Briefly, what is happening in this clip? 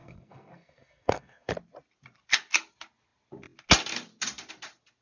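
A run of sharp clicks and clacks from a BB pistol being handled.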